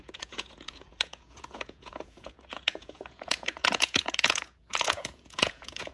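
Clear plastic bag crinkling as hands tear it open and pull Beyblade parts out of it: irregular crackles, busiest in the second half.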